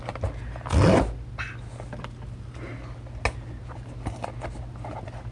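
Packing tape ripped off a small cardboard box in one short rasping pull about a second in, followed by faint clicks and rustles of cardboard as the flap is worked open.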